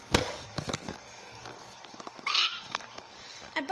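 Handling noise from a tablet being moved about: a sharp knock shortly after the start, then a few lighter clicks and rustles. A short breathy hiss comes about two and a half seconds in.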